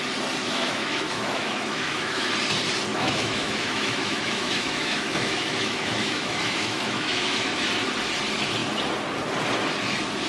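Handheld shower sprayer running, its water spraying onto a wet dog's coat and splashing in a stainless steel grooming tub: a steady rush of water that swells and eases a little as the spray moves.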